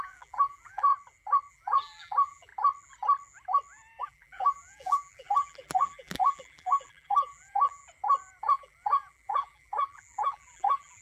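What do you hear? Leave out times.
Recorded bird call played on a loop through a speaker as a lure for a night mist-net trap.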